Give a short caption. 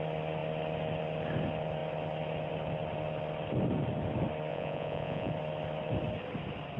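Suzuki motorcycle riding at a steady cruise, engine hum and wind heard thin and muffled through a helmet Bluetooth headset microphone.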